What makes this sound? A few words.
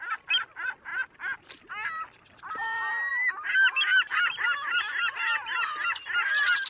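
bird flock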